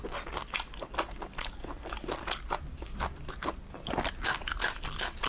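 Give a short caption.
Close-miked crunching and chewing of a raw green onion stalk.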